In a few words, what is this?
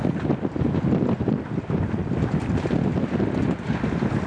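wind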